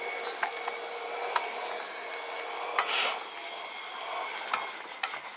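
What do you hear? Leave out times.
Dometic power awning on an RV extending.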